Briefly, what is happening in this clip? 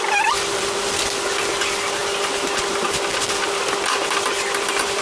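Wooden spatula pressing and turning a flatbread on a non-stick pan, with a few sharp clicks as it meets the pan, over a steady hum.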